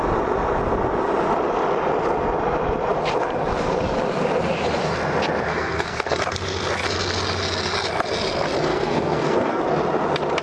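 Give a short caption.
Skateboard wheels rolling over pavement.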